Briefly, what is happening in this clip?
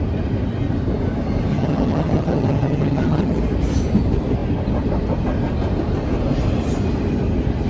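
Double-stack intermodal well cars rolling past.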